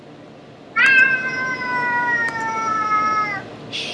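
A domestic cat giving one long, drawn-out meow that starts about a second in and slides slightly down in pitch before stopping.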